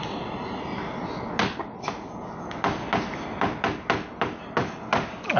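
Chalk writing on a blackboard: about a dozen sharp, irregular taps and clicks as a short label is written, starting about one and a half seconds in.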